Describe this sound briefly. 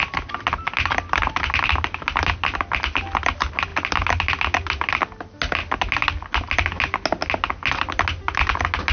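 Fast, continuous typing on an EPOMAKER TH40 40% gasket-mount mechanical keyboard fitted with Wisteria switches: a rapid stream of soft keystroke clacks.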